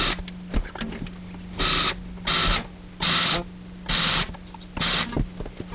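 Electric guitar tuning pegs being turned to bring the strings back up to pitch: about six short, scratchy bursts of winding, with a couple of sharp clicks. A steady low electrical hum runs underneath.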